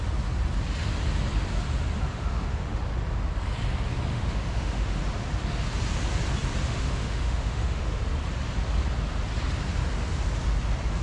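Small waves washing up on a sandy beach, the surf hiss swelling and fading every few seconds, over a steady low rumble of wind buffeting the microphone.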